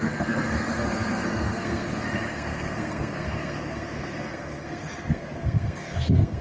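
Passenger train coaches rolling past on the track and moving away, the rolling noise slowly fading. A few low thumps come near the end.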